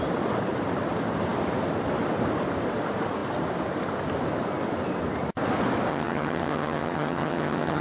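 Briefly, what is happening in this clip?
The Water of Leith in spate, its fast floodwater rushing and churning in a steady, even noise.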